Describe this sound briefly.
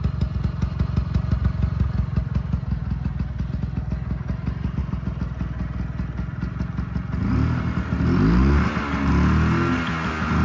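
Vintage Vespa scooter's single-cylinder two-stroke engine idling with a fast, even firing beat.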